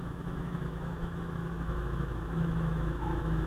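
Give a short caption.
A motor vehicle's engine running with a low, steady hum.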